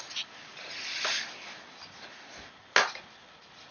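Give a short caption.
Several sharp plastic clacks and knocks, spaced irregularly, from a baby's Fisher-Price Rainforest Jumperoo as the baby bounces in it and handles the toys on its tray.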